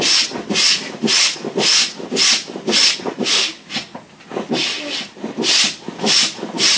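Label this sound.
foot pump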